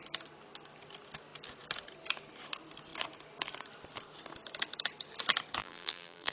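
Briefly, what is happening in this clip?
Irregular small clicks and taps of fingers working a glow-gauge overlay onto an instrument cluster face and pushing it under the needles.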